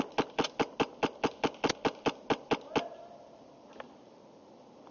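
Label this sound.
airsoft rifle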